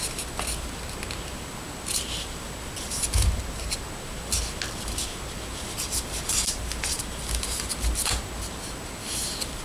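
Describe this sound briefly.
A sheet of printed origami paper being folded and creased by hand: irregular crisp crinkles, rustles and sharp crease clicks, with soft low thumps of the model against the table.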